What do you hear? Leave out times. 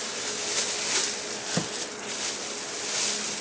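Thin plastic shopping bag rustling and crinkling as it is handled and items are taken out of it, in uneven swells.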